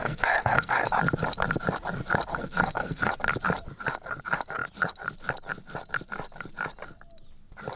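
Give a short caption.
Stone roller of a shil-nora (flat grinding stone) rubbed rapidly back and forth over seeds on the stone slab, crushing them to paste: a steady gritty scraping rhythm.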